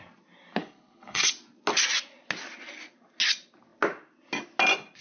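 Kitchen bowl and utensils clattering and scraping as chopped greens are emptied out of the bowl, with about ten sharp knocks at irregular intervals.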